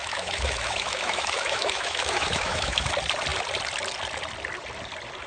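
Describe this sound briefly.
Steady trickling water.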